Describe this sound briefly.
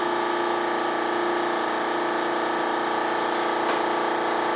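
Workshop air compressor running with a steady hum after starting up, while an air blow gun fires short hissing blasts of compressed air.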